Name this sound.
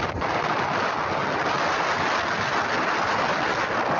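wind noise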